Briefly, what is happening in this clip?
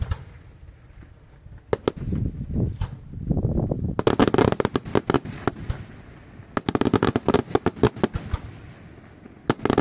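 Daytime aerial fireworks: shells burst overhead into showers of small reports, heard as repeated salvos of rapid crackling.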